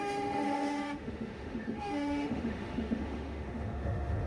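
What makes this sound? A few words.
diesel locomotive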